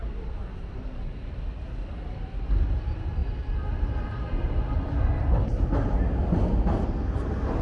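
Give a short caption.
Market–Frankford Line elevated train running over the steel El structure.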